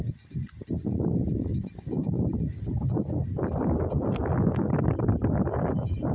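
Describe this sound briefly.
Wind buffeting a phone microphone.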